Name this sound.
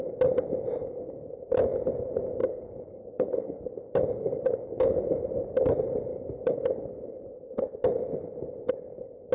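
fireworks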